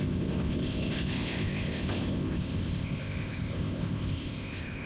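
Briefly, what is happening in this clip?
Double-stack container freight cars rolling past close by.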